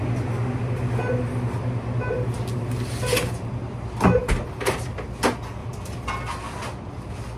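A walk-in cooler door being shut and metal sheet pans being handled on a rack: a few sharp knocks and clanks, the loudest about halfway through, over a steady low hum.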